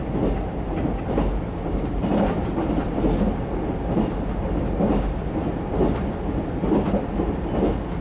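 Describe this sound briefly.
JR 381 series electric train heard from inside the passenger car while running at speed: a steady rumble with the wheels clicking over rail joints again and again.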